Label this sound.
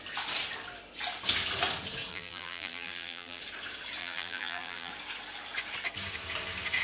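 splashing water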